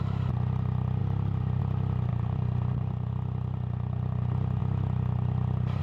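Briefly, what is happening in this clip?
Triumph Speed Triple 1050's inline three-cylinder engine through an Arrow aftermarket exhaust. It is revved in a string of quick throttle blips, each rising and falling in pitch.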